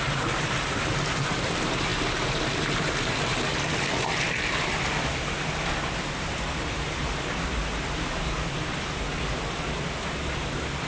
Soundscapes > Nature
acqua corrente fontana (running water from a fountain)
water of a fountain in mountain recorded with cell phone